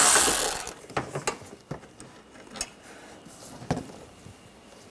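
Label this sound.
power tool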